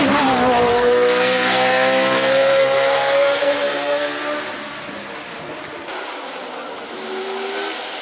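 BMW 320 E36 hillclimb car's Judd racing V8 at high revs, passing close by. Its note drops sharply just after the start, holds high and steady for about four seconds, then fades into the distance.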